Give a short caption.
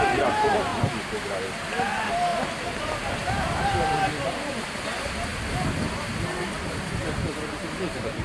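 Steady rushing noise of wind on the microphone, with low buffeting throughout.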